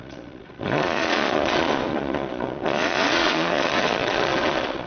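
Ford Mustang GT's 5.0 V8 revved twice from idle through an Armytrix valvetronic exhaust (X-pipe, mid pipe) with the valves open: two loud rev blips about two seconds apart, each rising in pitch and then falling back.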